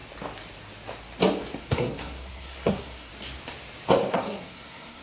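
Rusty metal wheelbarrow being handled and lifted onto a Land Rover's load bed: a series of irregular clanks and knocks, several of them ringing briefly.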